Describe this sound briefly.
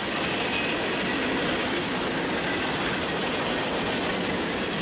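Mixed freight train of tank cars and boxcars rolling past close by: a steady loud rumble and rattle of steel wheels on the rails, with brief high-pitched wheel squeals several times.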